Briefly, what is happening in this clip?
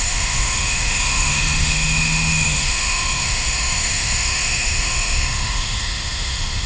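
Stock electric motor and rotor of an MJX F45 RC helicopter whining in flight.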